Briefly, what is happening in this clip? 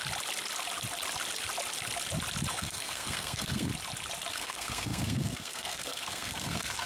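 Water trickling steadily at a hot-spring pool.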